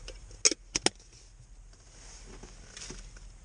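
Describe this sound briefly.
Small metal objects clinking and rattling as they are handled, ending in a few sharp clicks, over a low steady hum.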